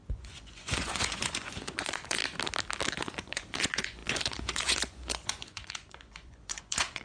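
A crinkly plastic wrapper on a small toy being torn open and crumpled by hand: a dense run of sharp crackles that starts about half a second in.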